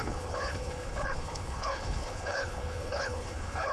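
Geese honking: a steady run of short, arched honks, about one every two-thirds of a second.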